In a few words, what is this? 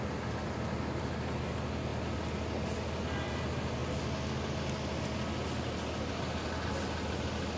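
bus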